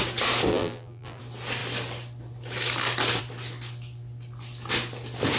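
Wrapping paper being torn and crumpled in several rough bursts, the loudest about half a second in and another cluster near the end.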